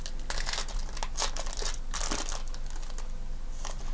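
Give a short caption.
Foil wrapper of a Topps Chrome baseball card pack being torn open and crinkled by hand.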